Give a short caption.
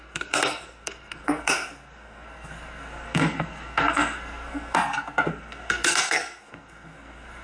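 A metal spoon clinking and scraping against glass food containers as rice is scooped in.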